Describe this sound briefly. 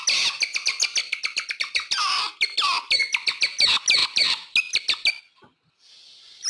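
Otters calling.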